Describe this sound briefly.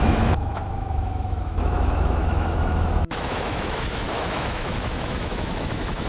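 Wind and road noise of a scooter being ridden, heard from the rider's camera, with heavy low wind rumble on the microphone.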